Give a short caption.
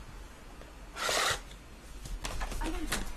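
A cardboard trading-card box being handled on a table.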